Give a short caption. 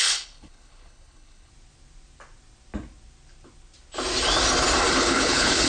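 Cordless drill boring out holes in a steel winch mounting plate to 3/8 inch, the motor running under load with a high wavering whine.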